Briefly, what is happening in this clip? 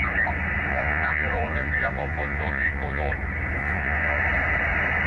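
Xiegu X6100 HF transceiver's speaker hissing with 20-meter band static through its narrow receive filter, while tuning, with faint sideband voices coming and going in the noise.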